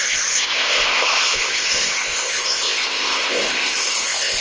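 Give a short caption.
Electric arc welding on a stainless steel balcony railing.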